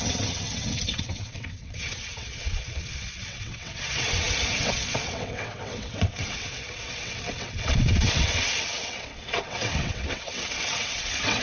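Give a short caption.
Soapy bath sponges being squeezed and wrung by rubber-gloved hands in thick suds: wet squelching and hissing, crackling foam in repeated waves.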